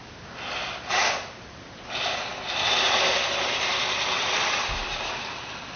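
Small hobby robot's geared DC drive motors whirring as it drives across a hardwood floor: a short burst about half a second in, then a longer run of about three seconds starting near the middle, easing off near the end.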